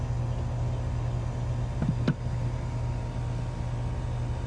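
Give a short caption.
Goodman 3-ton air-conditioner condenser running with a steady low hum, its compressor up to speed after a soft start on portable-generator power.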